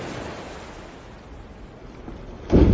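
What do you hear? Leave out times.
A humpback whale breaching.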